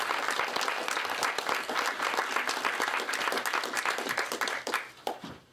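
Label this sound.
audience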